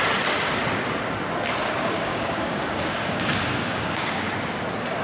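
Ice hockey game play: several sharp knocks and cracks, two close together at the start and a few more scattered, of sticks and puck striking over the rink's steady background noise.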